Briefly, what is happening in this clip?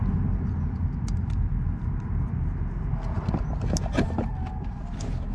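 Scattered sharp clicks and light knocks of hands handling a small plastic brake-pad wear-sensor connector and its wiring around a car's front brake caliper, over a steady low rumble.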